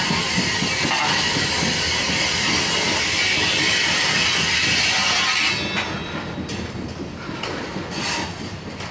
Sound effects > Vehicles
A freight train slowly coming into a freight yard. It is coming around a curve so it is very, very screechy and loud.
city, field-recording, freight, heavy, locomotive, loud, metallic, noise, railroad, rumble, screech, train, transportation, urban